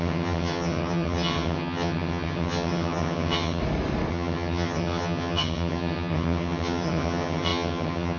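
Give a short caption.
Vertical form-fill-seal pouch packing machine with an auger filler, running and packing flour into pouches.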